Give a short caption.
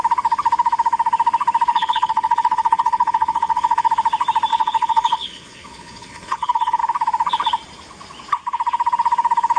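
Looped lure recording of a takur bukit barbet calling.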